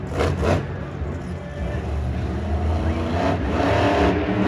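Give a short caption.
A monster truck's supercharged V8 engine revs hard again and again during a freestyle run.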